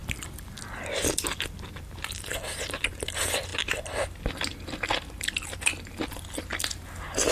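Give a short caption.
Close-miked eating sounds: biting and chewing saucy seafood-boil food, including corn on the cob, with many short wet clicks and crunches.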